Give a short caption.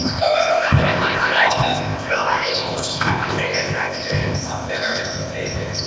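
Basketball bouncing on a hardwood gym floor during play, with many short sharp strokes, mixed with indistinct shouting voices from spectators and players.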